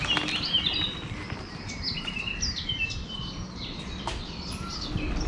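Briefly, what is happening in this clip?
Woodland birds singing, a run of short chirps and trills.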